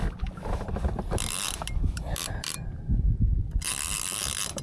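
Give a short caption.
A conventional saltwater fishing reel worked during a fight with a large fish: many ratcheting clicks.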